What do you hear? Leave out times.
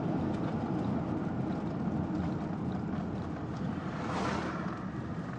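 Steady road and engine rumble heard from inside a moving minivan's cabin.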